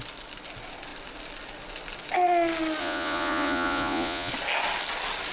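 Baking soda and vinegar fizzing over ice, a steady crackling hiss. About two and a half seconds in, a voice holds one long, slowly falling note for about two seconds.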